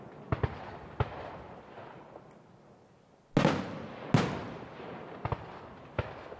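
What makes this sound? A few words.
fireworks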